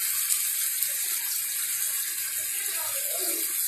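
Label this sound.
frying food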